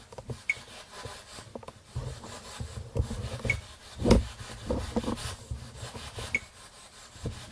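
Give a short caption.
Rubbing and scraping handling noise from a camera being moved, with a low rumble and scattered knocks.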